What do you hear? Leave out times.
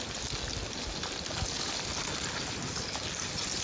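Breaded walleye fillets deep-frying in a pan of hot oil over a wood fire.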